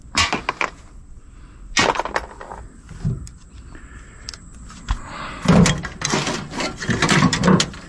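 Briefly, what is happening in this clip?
Irregular knocks, clanks and clatter of metal parts being handled and pulled apart while an air-conditioning unit is dismantled for scrap.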